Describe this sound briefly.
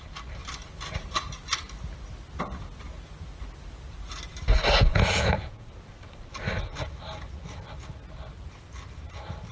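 Fish being cleaned on a concrete table: blades scraping and rasping over fish and a lever cutter working.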